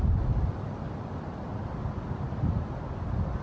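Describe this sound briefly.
Steady low outdoor rumble like distant road traffic, with a few short, sharp clicks now and then.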